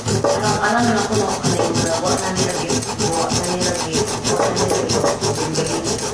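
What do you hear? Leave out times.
Quick back-and-forth rubbing or filing with a small hand-held abrasive over a patched spot on an upturned small metal pot.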